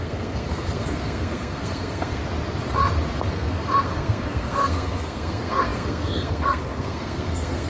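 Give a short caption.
Outdoor ambience: a steady low background hiss with faint, high bird chirps scattered throughout.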